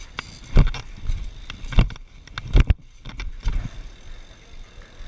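BMX bike rolling on concrete pavement, rattling, with four sharp knocks from the bike about a second apart before it settles into quieter rolling.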